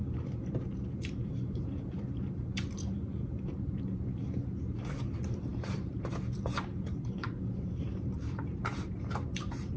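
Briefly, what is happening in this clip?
Close-miked chewing and crunching of a raw vegetable salad of beets, cucumber and onion.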